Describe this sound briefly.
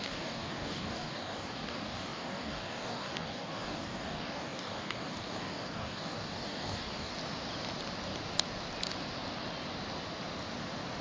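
Steady hiss of water.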